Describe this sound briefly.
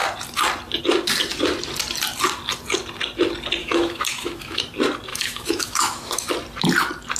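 Close-miked eating: a person biting and chewing food.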